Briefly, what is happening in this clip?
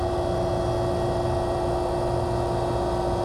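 Delta DJ-20 jointer running steadily while a board's edge is fed across its cutterhead in repeated passes to clean up a rough edge.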